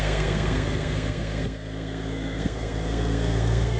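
Vehicle engine running, heard from on board; it eases off briefly near the middle, then picks up again and rises slightly in pitch toward the end.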